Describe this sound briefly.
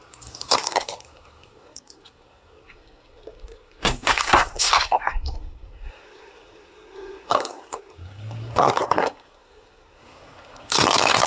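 A car tyre rolling onto and crushing one object after another, heard as about eight separate bouts of cracking and crunching with short pauses between them. The last bout is plastic toy trucks snapping under the wheel.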